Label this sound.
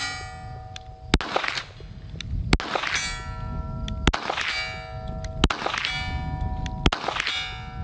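pistol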